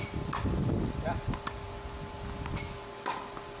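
Tennis ball impacts on a hard court: sharp pocks of a racket striking the ball on groundstrokes and the ball bouncing, about half a second in and, loudest, a little past three seconds in.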